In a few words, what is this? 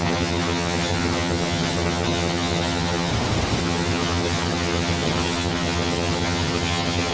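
bird, water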